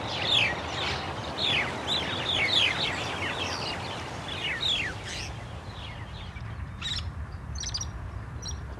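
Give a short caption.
Birds calling.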